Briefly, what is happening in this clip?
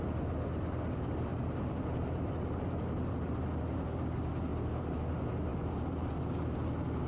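CLAAS Mercator 50 combine harvester running steadily while threshing wheat, its engine and threshing machinery heard from the open operator's platform as a loud, constant low drone.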